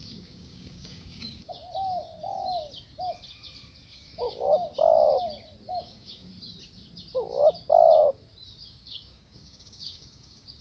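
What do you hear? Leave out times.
Spotted doves cooing: repeated phrases of a few soft notes leading into a louder coo.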